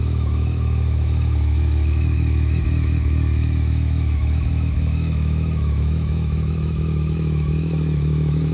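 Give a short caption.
Yamaha MT-09's inline three-cylinder engine running at a steady idle.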